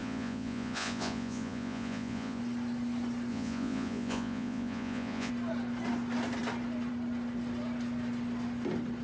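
Glass pan lid set down on an electric coil stove top with a sharp clack about half a second in, followed by a few lighter clicks and another knock near the end, over a steady electrical hum.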